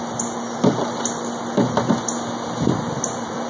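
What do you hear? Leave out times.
Honey bees buzzing in a low, steady hum.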